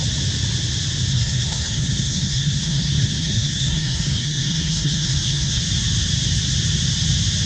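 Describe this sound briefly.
Steady, high-pitched insect chorus with a low rumble underneath.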